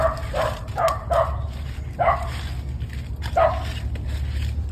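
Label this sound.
animal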